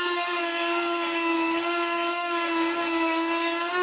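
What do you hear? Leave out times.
Dremel rotary tool, mounted as a router, spinning up to a high steady whine, its pitch dipping slightly while the bit cuts a groove along a thin wooden strip.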